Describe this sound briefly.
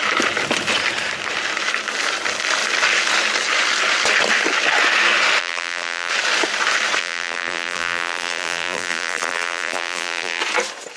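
Mountain bike riding over rough granite rock and grit: a steady gritty crunch from the tyres with scattered sharp knocks and rattles from the bike.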